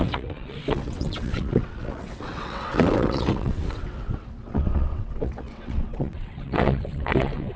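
Scattered hollow knocks and thumps of a small plastic boat hull and gear as a person climbs in and pushes off from a dock by hand, over a steady low rumble of wind on the microphone.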